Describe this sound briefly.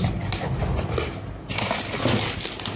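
Mixer-grinder jars and their packaging being handled: irregular clicks, knocks and rustling.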